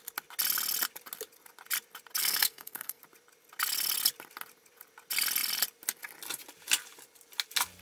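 A wide blade pressed down through thin basswood strips, cutting them to length one after another: about five short, crisp crunching cuts, roughly one every second and a half, the last a sharp click near the end.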